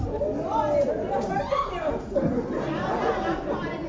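Several voices talking over one another at once, with no single line standing out, in a hall.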